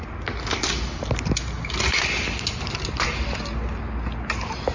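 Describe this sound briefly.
Scooter rolling over a smooth hard floor.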